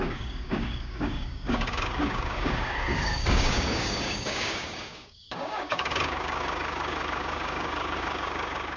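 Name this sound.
engine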